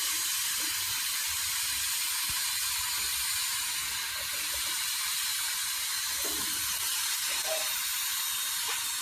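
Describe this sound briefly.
Oil sizzling under a paratha shallow-frying on a tawa.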